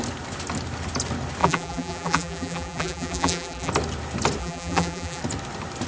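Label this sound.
bat rolling machine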